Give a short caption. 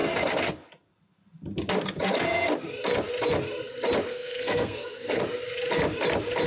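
Desktop printer printing.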